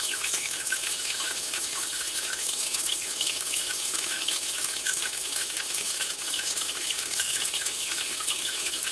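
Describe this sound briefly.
Aquarium water trickling and bubbling steadily, a fine patter of small drips and bursting bubbles.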